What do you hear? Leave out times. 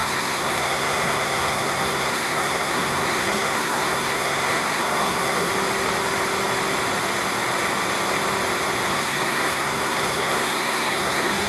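MPCNC router spindle running at speed with a small bit milling into MDF: a steady high whine and hiss.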